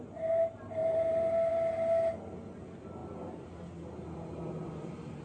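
Class 345 Elizabeth line electric train sounding its horn as it approaches: a short blast, then a longer one of about a second and a half, both on the same steady note. The rumble of the train running in follows.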